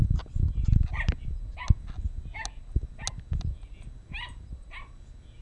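Small dog giving about seven short, high yips over a few seconds, fading out near the end, agitated at a hamster in a clear exercise ball beside it. A low rumble sits under the first yips.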